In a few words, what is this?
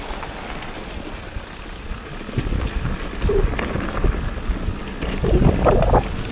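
mountain bike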